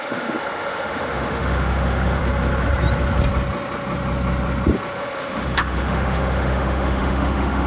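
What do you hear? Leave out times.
Ford 7840 tractor's turbocharged six-cylinder diesel engine idling steadily.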